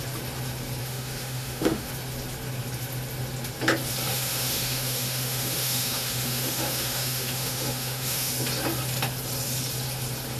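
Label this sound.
frying food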